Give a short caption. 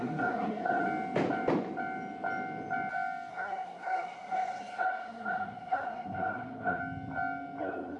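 Japanese level-crossing warning bell ringing steadily and repeatedly while a Choshi Electric Railway train passes over the crossing, with a rumble and sharp clicks of wheels over the rail joints.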